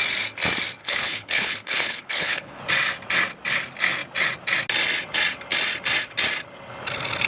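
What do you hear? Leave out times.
Wood lathe turning a wooden blank while a hand-held chisel cuts into it, scraping and shaving the spinning wood.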